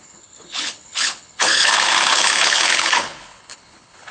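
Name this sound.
cordless drill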